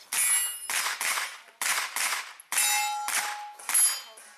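Pistol-caliber carbine firing about eight shots in quick succession, roughly two a second. Several shots are followed by the ringing clang of a hit steel target.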